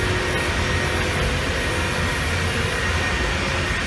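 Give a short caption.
Steady mechanical drone of running machinery, with a low hum and a faint high whine held throughout.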